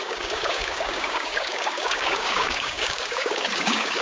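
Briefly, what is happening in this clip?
Fast river current running over a shallow rocky run, a steady hiss of moving water with irregular low rumbles underneath.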